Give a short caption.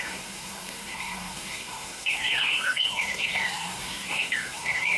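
Small birds chirping, with many short calls that slide up and down in pitch all through.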